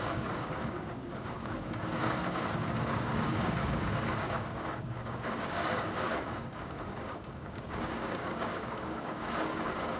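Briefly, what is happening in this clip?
Heavy downpour from a supercell thunderstorm, a steady hiss of rain.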